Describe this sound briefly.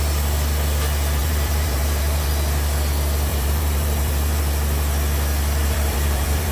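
Large band sawmill running steadily as it saws a big trembesi (rain tree) log: a loud, even low hum from the mill's drive, with a hiss of noise above it, unchanging throughout.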